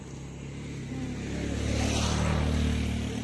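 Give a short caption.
A motor vehicle approaches and passes by.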